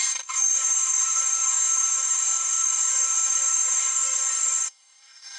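Sieg SX2P milling machine's end mill cutting aluminium: a steady high-pitched whine with many overtones. It breaks off abruptly about four and a half seconds in and comes back at a different pitch.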